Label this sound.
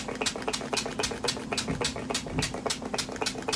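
spray bottle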